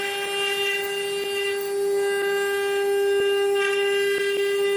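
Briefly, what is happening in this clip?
Eight router spindles of a 4-axis rotary CNC router cutting together in a finishing pass: a steady, unchanging whine with faint cutting noise underneath.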